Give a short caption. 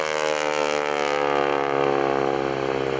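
North American SNJ Texan flying past.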